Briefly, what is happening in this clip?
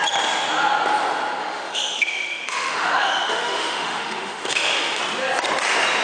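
Badminton doubles rally in a large, echoing sports hall: repeated sharp racket hits on the shuttlecock and footfalls on the wooden court, with voices talking throughout.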